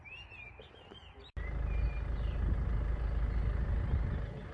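Small birds chirping faintly against a quiet background. After an abrupt cut about one and a half seconds in, a steady, much louder low rumble takes over.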